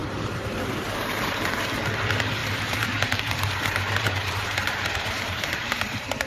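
Model diesel locomotive and coaches rolling past on model railway track: a rising then fading rush of metal wheels on rail with a low motor hum and rapid light clicking over the rail joints, loudest as the train passes close by.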